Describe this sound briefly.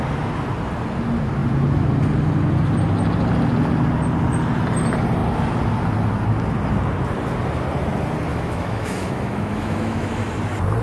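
Road traffic passing and turning through an intersection close by, with a steady engine rumble.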